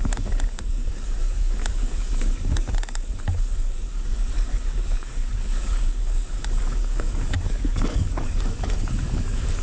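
Wind buffeting a handlebar-mounted camera's microphone as a mountain bike rolls down a dirt trail, with many short rattles and clicks from the bike over the bumps.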